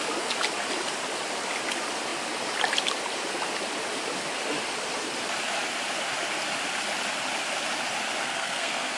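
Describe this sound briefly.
Shallow rocky stream running steadily, with several short splashes from hands working in the water.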